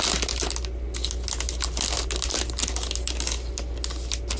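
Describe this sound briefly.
Foil wrapper of a trading card pack being torn open and crumpled by hand: a steady run of crinkles and small crackles.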